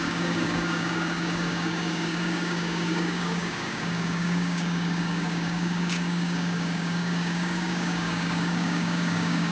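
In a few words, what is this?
blender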